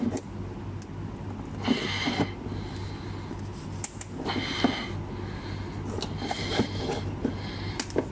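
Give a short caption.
A metal tool prying at a fastener in a car's plastic wheel-arch liner: scattered clicks, knocks and scrapes of metal on plastic, with a few short, higher-pitched squeaky scrapes, over a steady low hum.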